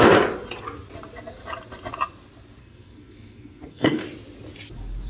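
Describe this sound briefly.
Small cordless electric screwdriver whirring in three short runs as it drives screws into a toy truck's cab, between clicks and knocks of small parts being handled.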